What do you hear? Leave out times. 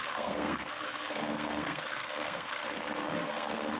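An MBB Bo 105 helicopter's twin turboshaft engines and main rotor running as it hovers low over a helipad and settles onto it. A steady high-pitched turbine whine sits over the rotor noise.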